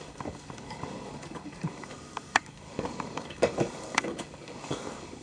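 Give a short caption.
Scattered sharp clicks and short crackles from a plastic water bottle being opened and drunk from, with soft chewing and swallowing of a mouthful of dry coffee powder and sugar.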